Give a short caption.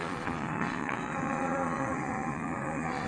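JCB 3DX backhoe loader's diesel engine running steadily as it works, with a whine over it, and two sharp metallic clanks.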